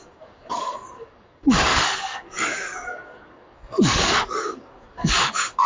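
A man breathing out hard in short, noisy huffs during rope cable tricep pushdowns, about one every two seconds, the exertion of each rep, with shorter ones near the end.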